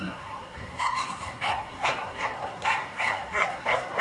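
A dog barking repeatedly: a quick series of short, high-pitched barks, two or three a second, beginning about a second in.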